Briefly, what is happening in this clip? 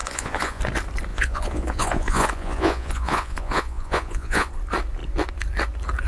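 Crisp guoba (fried rice-crust crackers) being bitten and chewed, a fast run of sharp crunches that keeps going with only brief let-ups.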